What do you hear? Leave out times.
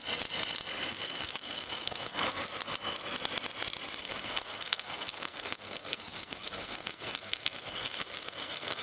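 Welding arc of an automated torch on an oscillating welding head, crackling steadily as it welds a steel beam.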